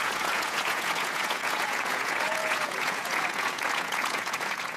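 Concert audience applauding, a dense steady clapping from many hands with a few faint cheers in it, dying down slightly near the end.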